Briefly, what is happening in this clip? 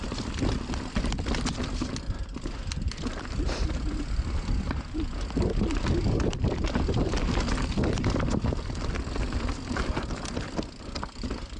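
Mountain bike ridden along a dirt trail: steady tyre noise with rattles and sharp clicks from the bike over rough ground, and heavy wind rumble on the microphone.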